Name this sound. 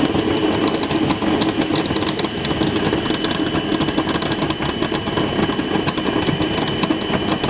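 food processor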